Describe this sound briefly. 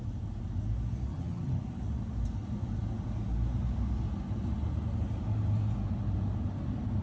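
Low, steady rumble of a running engine, like a vehicle idling close by, slowly growing louder, with a few faint clicks.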